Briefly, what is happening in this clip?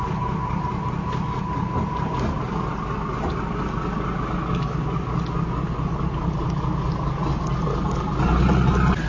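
Engines of a 2003 Luhrs 34 Convertible running at low speed as the boat manoeuvres into its slip: a steady low rumble with a faint whine above it.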